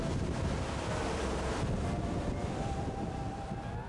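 Rushing water of a moving boat's wake with wind buffeting the microphone, slowly fading down toward the end.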